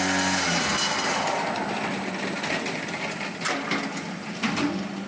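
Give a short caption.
A fly ash brick making machine running with a steady hum, while its pallet stacker gives scattered metal knocks and clanks.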